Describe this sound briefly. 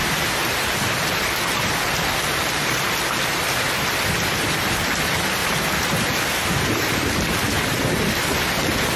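Heavy rain falling steadily, with a few low rumbles of thunder.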